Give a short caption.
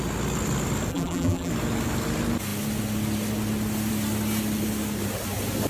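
Jet ski engine running steadily on a river, with water and wind noise.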